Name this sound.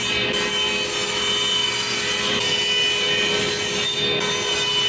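table saw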